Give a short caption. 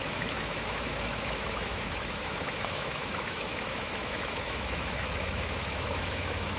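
Floodwater pouring over a low concrete weir: a loud, steady rush of falling and churning water.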